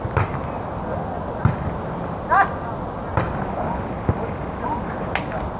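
A volleyball struck by players' hands and forearms during a rally on sand: several sharp, short hits at uneven intervals of one to two seconds. A player gives a brief call about halfway through.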